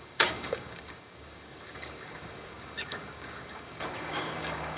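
A spinning reel's bail arm snapping shut after a cast: one sharp click about half a second in, followed by a few faint ticks. A little before the end a louder steady background with a low hum comes in.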